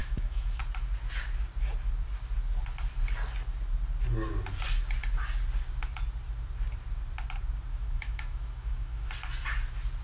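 Computer mouse buttons clicking, mostly as quick press-and-release pairs, every second or two, over a steady low hum.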